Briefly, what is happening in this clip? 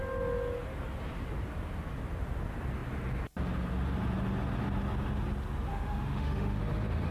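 Road traffic.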